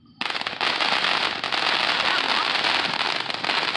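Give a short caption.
Ground fountain firework spraying sparks with a loud, continuous rush of crackling.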